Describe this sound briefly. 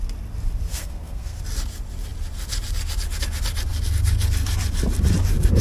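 A hand scraper working peeling red paint and old sealant off a front door.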